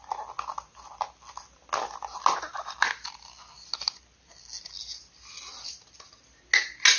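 Small plastic clamshell case handled and clicked open with a couple of sharp snaps, light rustling and tapping while it is held open, then snapped shut with two sharp clicks near the end.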